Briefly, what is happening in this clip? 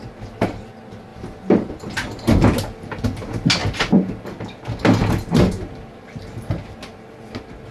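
Irregular thumps and knocks of two young long-tailed (Java) macaques jumping and wrestling on a bathtub rim, their hands and feet hitting the tub.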